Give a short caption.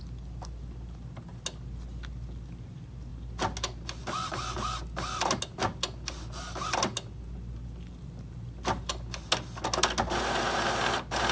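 Epson WorkForce WF-2750 inkjet printer's mechanism running after Start is pressed on the cartridge prompt.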